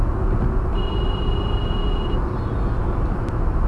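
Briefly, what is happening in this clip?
Steady road and engine noise inside a car's cabin at highway speed.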